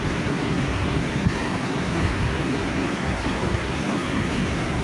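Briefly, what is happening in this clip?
Mountain river running fast over rocks in whitewater rapids: a steady, loud rush of water.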